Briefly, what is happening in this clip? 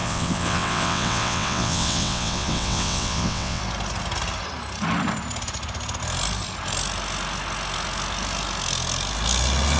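John Deere 670CH motor grader's diesel engine running as the machine grades dirt.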